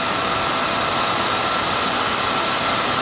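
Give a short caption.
Steady background hiss of an old tape recording, with a few faint steady high tones running through it.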